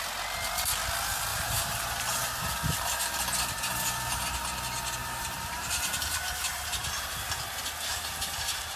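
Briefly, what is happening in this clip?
Massey Ferguson 6480 tractor's six-cylinder diesel engine running steadily under load while pulling a plough, a low rumble with a higher whine that drifts up and down in pitch.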